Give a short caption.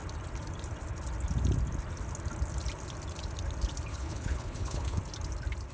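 Meltwater dripping and trickling off the edge of melting shore ice onto wet rocks, a rapid patter of small drips over a low rumble.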